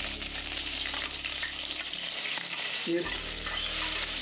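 Sliced onions sizzling as they hit hot oil in a kadhai and are stirred with a metal ladle: a steady, loud frying hiss.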